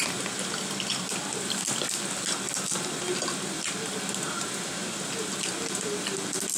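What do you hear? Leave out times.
Boiled crawfish being cracked, peeled and eaten with the fingers: sharp irregular clicks and crackles of breaking shell.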